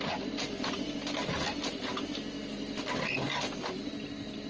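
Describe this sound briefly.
Pandrol CD300 IQ hydraulic clip driver at work on rail fastening clips: a steady hydraulic and engine drone with many sharp metallic clicks and clanks from the clipping mechanism.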